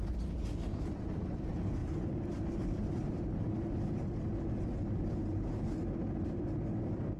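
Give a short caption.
Cabin noise of an Airbus A320-232 with IAE V2500 engines landing: a steady engine and airflow noise with a constant hum.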